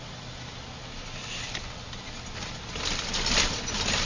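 Semi-truck cab noise while driving: a steady low engine drone under road noise, with a louder, rougher rattling stretch about three seconds in.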